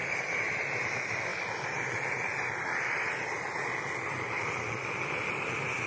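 Liquid-fuel blowlamp burning with a steady, even hiss, its flame singeing the hair off a moose lip.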